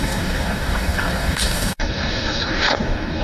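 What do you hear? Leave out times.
Water dripping and small splashes in a shallow puddle as water balloons are handled.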